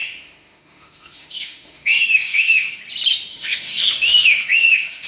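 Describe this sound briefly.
A flock of caged budgerigars chirping, in phrases of quick repeated arched chirps with short pauses between them.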